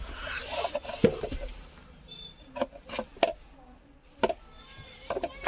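Irregular knocks and rubbing as a handheld car vacuum cleaner's plastic body and nozzle are handled and pushed against a leather car seat. A cluster of sharp taps comes in the second half.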